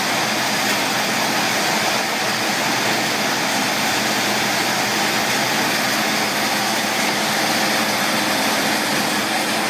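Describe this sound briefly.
Tow-behind brush chipper running steadily, a loud, even engine drone with a wide rushing noise over it and no pauses.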